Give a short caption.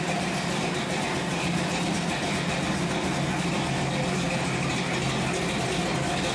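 A 1984 Oldsmobile Cutlass's 355 cubic-inch small-block V8 idling steadily, with an even, fast exhaust pulse.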